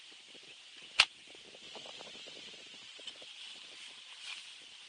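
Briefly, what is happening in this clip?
Manual clamshell post-hole digger working a hole in soil: a few sharp strikes.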